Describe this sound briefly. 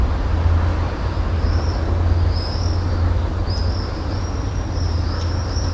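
A small bird chirping.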